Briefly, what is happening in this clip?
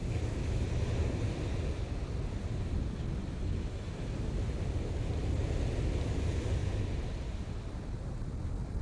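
Ocean surf breaking and washing up a sandy beach, swelling and easing with the waves, under heavy wind rumble on the microphone.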